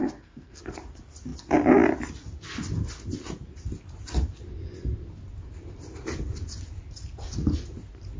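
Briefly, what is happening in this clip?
Yorkshire terrier puppies growling in play as they mouth a hand.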